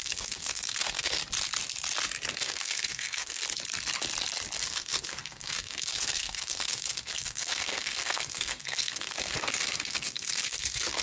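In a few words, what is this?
plastic wrapper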